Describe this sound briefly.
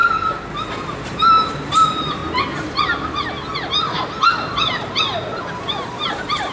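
Several dogs whining, with a constant stream of short, overlapping high-pitched cries and a few sharper yelps.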